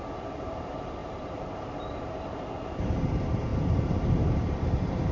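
Diesel dump truck engine running while the raised bed tips out a load of sorghum grain, with a steady whine over it. About two and a half seconds in, a heavy low rumble suddenly comes in and stays.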